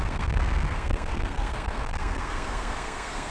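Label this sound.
vehicle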